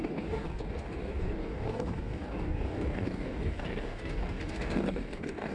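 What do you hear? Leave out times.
Mountain bike being ridden over a rough dirt trail: the tyres rumble over the ground while the bike clatters and rattles over bumps.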